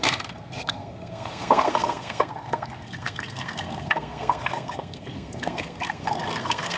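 A hand sloshing and splashing through a tub of muddy water, with irregular splashes and drips.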